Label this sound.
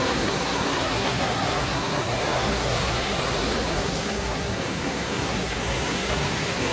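stream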